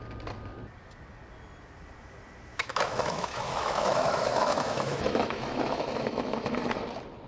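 Skateboard wheels rolling hard over a concrete sidewalk, starting about two and a half seconds in, with rattling clicks from the board. A sharp crack comes about seven seconds in as the board is snapped for a trick at the curb.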